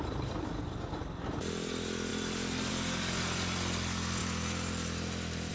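ATV engine running; about one and a half seconds in it settles into a steady, even drone as it holds a constant speed.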